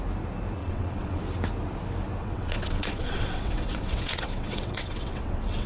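Clear plastic cling film crinkling and rustling under the hands as it is pulled tight over a seed tray and held with elastic bands, with three sharp clicks around the middle, over a steady low rumble.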